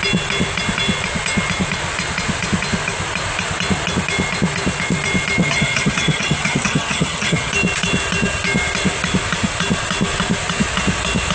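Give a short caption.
Besan batter dropping through a perforated ladle into hot oil in a kadai: a steady frying sizzle with a fast run of sharp clicks and pops.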